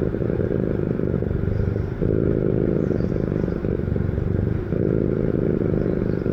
Sound effects > Animals
Loud cat purring strong motor like
Very loud and powerful cat purring, deep and motor-like. Recorded close to my own cat, with a smartphone microphone (Samsung Galaxy S22).
animal, deep, pet, purring